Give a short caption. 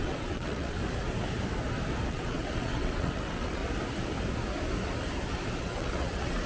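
Wapama Falls pouring heavy water over granite boulders: a loud, steady rush of falling and splashing water.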